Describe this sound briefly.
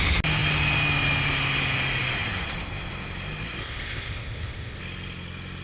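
Motorcycle riding at speed, its engine under heavy wind and road noise on the on-board camera.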